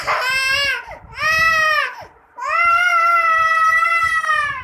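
A young child crying in three long, high wails, the last held for about two seconds, with a low rumble of phone handling underneath.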